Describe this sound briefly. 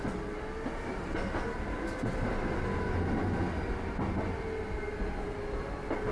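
Sanyo 5000 series train's Mitsubishi MB-3020 traction motors whining under power, heard from inside the motor car.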